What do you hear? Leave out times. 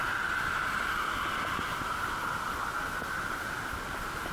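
Riding noise from a bicycle with a camera aboard: a steady hiss with scattered small clicks and rattles.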